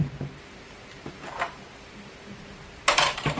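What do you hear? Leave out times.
Handling noise on a tabletop.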